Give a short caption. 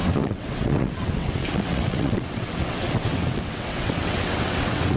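Atlantic Ocean surf breaking and washing in, a loud continuous wash with wind buffeting the microphone throughout.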